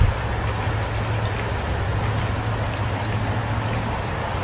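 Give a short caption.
Heavy rain falling, a steady even hiss.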